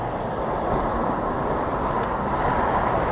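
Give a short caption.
Steady wind and road noise from riding a Hiboy S2 Pro electric kick scooter.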